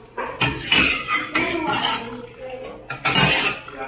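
Stainless steel slotted spoon clinking and scraping against a steel pot and plate while boiled vegetables are scooped out, a series of sharp metallic clanks, the loudest about a second in and again past three seconds.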